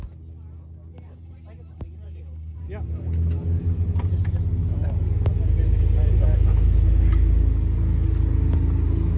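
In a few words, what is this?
vehicle engine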